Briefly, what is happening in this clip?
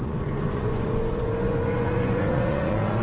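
Turbocharged four-cylinder engine and exhaust of a tuned Volkswagen Golf GTI pulling on the road, its low drone steady for stretches and swelling with throttle changes.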